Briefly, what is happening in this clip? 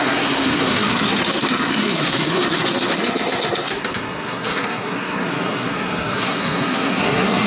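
Hydraulic railroad track maintenance machine working on the track.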